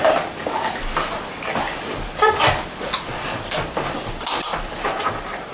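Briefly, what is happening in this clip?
A large dog moving about on a hard floor: scattered clicks and light metallic clinks.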